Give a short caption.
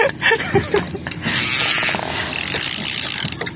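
Fishing reel whirring and clicking under heavy load while a big fish is fought on a bent rod.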